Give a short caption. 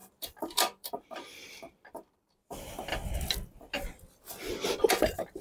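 A 1-1/2 hp Sandwich Cub single-cylinder hit-and-miss engine being spun over by hand at the flywheels, giving irregular clacks and a few loud sharp pops as it fires without catching and running. It won't keep running because it isn't drawing gas, which the owner blames on a dry, stuck check ball in the gas tank.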